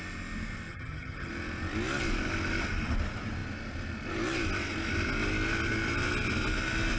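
Single-cylinder four-stroke 230 dirt bike engine running under way, muffled through a GoPro waterproof case, with wind rumble. The engine note dips and climbs again twice as the throttle changes.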